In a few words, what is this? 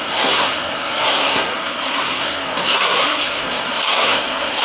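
clothing rustle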